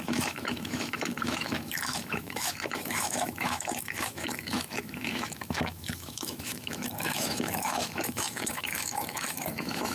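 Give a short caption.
Close-miked biting and chewing of tangsuyuk, battered Korean fried pork soaked in sweet-and-sour sauce: steady wet crunching and smacking.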